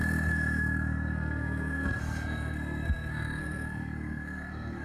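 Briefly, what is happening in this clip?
A small youth ATV's engine running.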